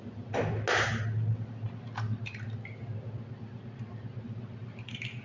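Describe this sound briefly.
Egg being cracked against a stainless-steel food chopper bowl and dropped onto raw minced fish, with the bowl's plastic lid handled: a few sharp knocks.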